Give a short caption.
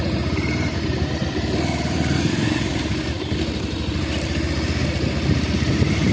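Bajaj Pulsar 150's single-cylinder air-cooled engine running as the motorcycle is ridden slowly over a rough dirt track.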